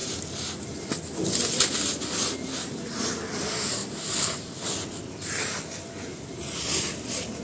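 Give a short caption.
Dry sand-cement chunks crushed and crumbled in bare hands: irregular crunching and gritty crackling as the lumps break and powder trickles onto the pile.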